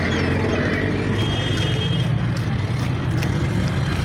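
Steady low rumble of a running motor vehicle engine, with a brief faint high tone about one and a half seconds in.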